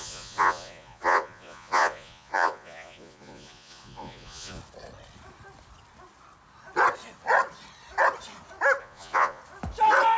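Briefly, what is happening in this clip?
A black German Shepherd barking hard on its lead at a man playing a trespasser: the dog is being 'switched on' to guard and threaten in a security-dog drill.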